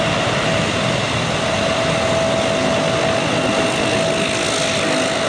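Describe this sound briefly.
A taxiing Bombardier CRJ-700 regional jet, its turbofan engines running with a steady high whine.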